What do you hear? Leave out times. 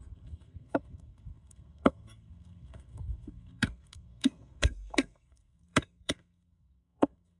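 Cleaver chopping green stalks on a wooden tree-stump block.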